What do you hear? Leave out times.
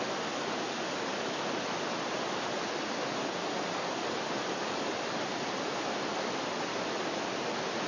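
Mountain stream and waterfall water rushing and splashing over rock steps, a steady loud rush.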